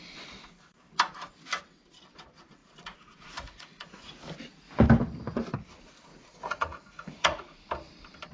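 Scattered clicks and light knocks of wiring connectors being worked loose by hand with a plastic tool in a Honda Insight's IMA battery compartment, with one louder knock about halfway through.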